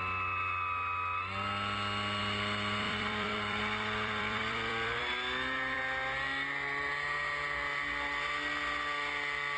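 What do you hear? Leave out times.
Electric motor of a radio-controlled F-15 model jet, heard from the onboard camera as a steady whine of several tones over rushing air.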